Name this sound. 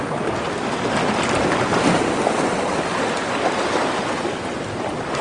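sea waves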